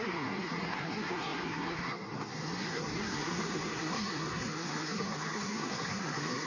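Dynapac combination roller's diesel engine running loud and steady as the roller creeps down the loading ramps off a flatbed truck, with a brief drop in level about two seconds in.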